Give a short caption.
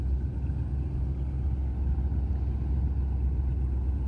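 Diesel locomotive of a freight train approaching slowly, its engine a deep steady rumble that grows gradually louder as it nears.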